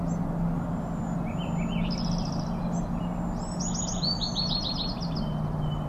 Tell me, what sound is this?
Soundscapes > Nature
Early morning birds 2
Early morning birds singing peacefully before the sun comes up! Sound was recorded on a iPhone14 pro max with a TX wireless mic.
Birds, Birdsong, Morning, Nature, Peaceful